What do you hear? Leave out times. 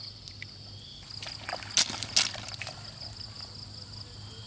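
Shallow muddy paddy water sloshing and splashing as snails are picked by hand from the mud.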